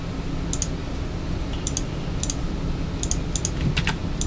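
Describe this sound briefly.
Computer mouse clicking faintly: about nine short, irregular clicks, some in quick pairs, over a faint steady low hum.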